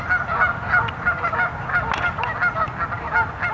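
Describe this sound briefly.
Birds calling without a break in dense, rapidly repeated honking notes over a steady low rumble.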